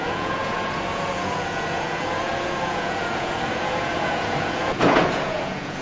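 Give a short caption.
Rotary bored-pile drilling rig running: a steady machine drone with a wavering whine.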